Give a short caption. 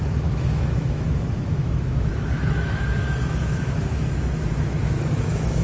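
Road traffic: motorcycles and cars passing, a steady low rumble of engines and tyres.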